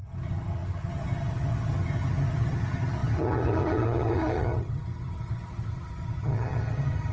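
Norfolk Southern diesel freight locomotives passing close by with a loud, low engine rumble, cutting in just after the start. A multi-note train horn sounds for about a second near the middle, and again from about two-thirds of the way in.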